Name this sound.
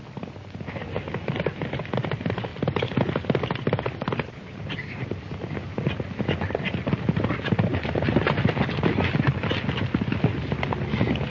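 horse hooves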